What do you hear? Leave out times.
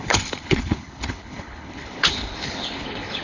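Chopping wood.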